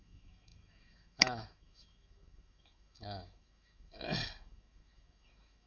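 A person's voice making three short, separate sounds, about one, three and four seconds in, the last a little longer, with quiet room tone between them.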